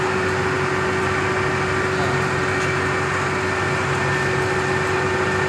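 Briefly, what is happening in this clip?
Bauer B12 35 mm cinema projector running: a steady mechanical hum with a constant tone from its motor and film-transport mechanism.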